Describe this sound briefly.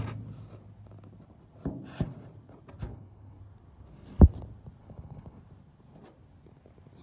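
Irregular knocks, rubs and scrapes of a camera being worked about inside a Cessna wing and bumping its sheet-aluminium ribs and skin.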